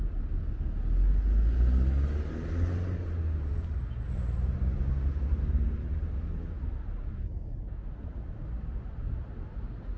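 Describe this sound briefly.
Street traffic: steady road noise.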